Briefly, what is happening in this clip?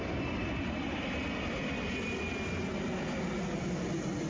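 Boeing 747-400F four-engine jet climbing out at takeoff thrust, passing overhead.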